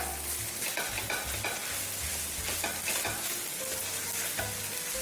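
Egg, cabbage and rice fried rice sizzling in a nonstick frying pan while a spatula stirs and turns it, with irregular clicks and scrapes of the spatula against the pan.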